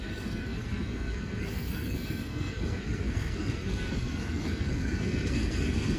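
Freight train cars rolling past close by: a steady rumble of steel wheels on the rails, growing slowly louder.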